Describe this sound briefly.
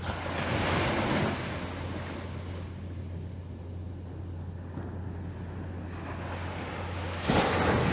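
Sea waves washing against the shore.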